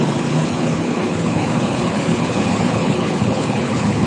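Strong wind blowing across the phone's microphone: a loud, steady rushing rumble, heaviest in the low range, as a rainstorm comes in.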